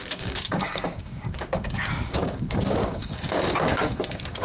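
Hard plastic parts of a car fuel pump module being twisted and handled: a string of irregular clicks, knocks and rattles as the filter housing is worked loose.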